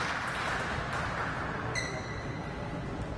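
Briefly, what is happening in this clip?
Steady background noise of an indoor sports hall.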